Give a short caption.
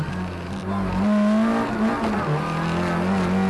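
Lada 2107 rally car's Béreš-built 1.6-litre four-cylinder engine driven hard, heard from inside the cabin. The revs climb and fall over and over through gear changes, dropping sharply several times.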